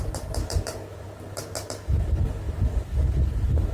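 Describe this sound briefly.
Hands handling a small clear plastic charm.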